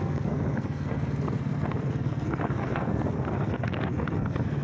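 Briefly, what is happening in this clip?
Wind rushing over the microphone of a moving motorcycle, with the bike's engine humming steadily underneath.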